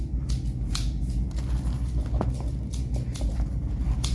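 Irregular light clicks and rustles of hands handling a pair of new canvas slip-on shoes, over a steady low hum.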